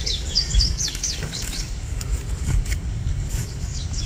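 Songbirds chirping, a run of quick high chirps that sweep downward in pitch over the first couple of seconds and then thin out, over a low steady rumble.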